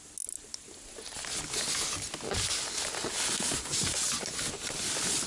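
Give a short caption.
Irregular splashing and knocking as a hooked pike thrashes at the surface beside an inflatable boat while the landing net is worked in the water, with a few sharp clicks along the way.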